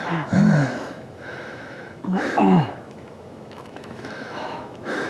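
A person panting and wheezing close to the microphone: heavy, hoarse breaths, with a couple of short breathy sounds near the start and about halfway through, the second dropping in pitch.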